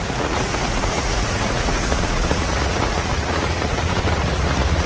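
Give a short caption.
Steady rain falling on a wet paved street.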